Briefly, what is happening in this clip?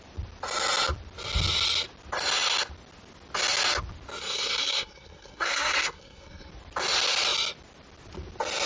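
Barn owl chick giving its rasping, hissing begging call, the 'snore', over and over.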